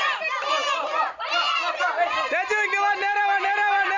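A crowd of people shouting and calling over each other. From about two and a half seconds in, one voice holds a long, steady call above the rest.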